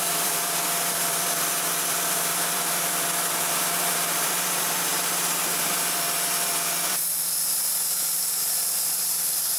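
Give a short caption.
Wood-Mizer LT35 portable band sawmill sawing a white oak log: the engine runs at a steady hum under load while the band blade cuts.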